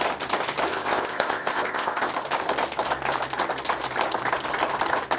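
A small group applauding, a steady patter of many hands clapping.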